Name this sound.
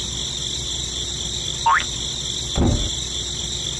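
toy tractor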